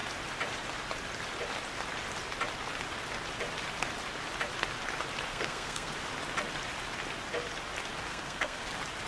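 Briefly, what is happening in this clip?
Steady rain-like patter: an even hiss with many small ticks scattered throughout.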